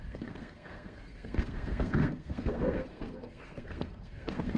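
Mountain bike working through a loose, rocky technical section: tyres scrabbling on loose dirt and rock, the bike rattling, with a sharp knock about one and a half seconds in. The rider breathes hard and grunts with effort.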